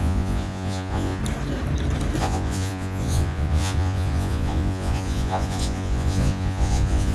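Mister Potato ghost pepper crisps being bitten and chewed: irregular dry crunches, over a low steady hum.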